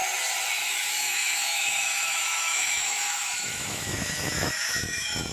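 Electric angle grinder with a cutting disc cutting rusted steel sheet: a steady high whine over a grinding hiss. About three and a half seconds in, the disc is grinding into the scooter's rusted steel body shell, and the sound turns rougher with an uneven low rumble under the whine.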